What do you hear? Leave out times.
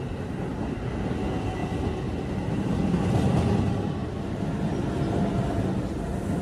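Long Island Rail Road electric multiple-unit train pulling out of the station. Its motor whine rises in pitch as it accelerates, over the rumble of its wheels. The sound fades as the train leaves.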